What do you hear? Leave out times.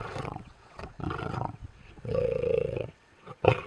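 Male lions growling at a warthog kill.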